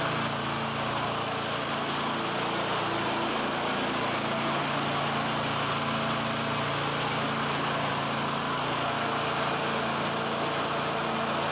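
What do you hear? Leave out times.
Ransomes Bobcat 36-inch walk-behind mower with its upgraded Honda 11 HP single-cylinder engine running steadily.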